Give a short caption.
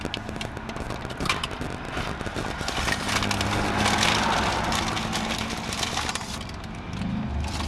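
Paper food packaging crackling and rustling as it is handled inside a car, over the low hum of the car's engine running.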